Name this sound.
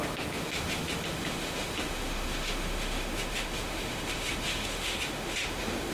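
paintbrush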